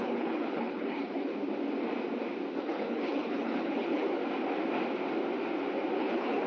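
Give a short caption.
Passenger train on the move, heard from inside the coach: a steady running noise of the wheels on the rails.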